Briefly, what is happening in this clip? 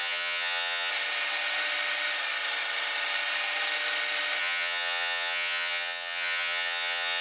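Metal lathe running under power as a short metal part in the chuck is machined off with an insert tool.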